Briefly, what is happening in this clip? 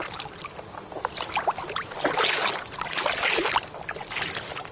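Footsteps in cloth shoes squelching and splashing through wet mud and shallow muddy puddles at a walking pace.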